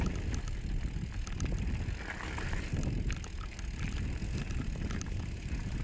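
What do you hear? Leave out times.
Mountain bike riding down a dirt trail: wind buffets the microphone and the tyres rumble over the ground, swelling and easing, with many small rattling clicks.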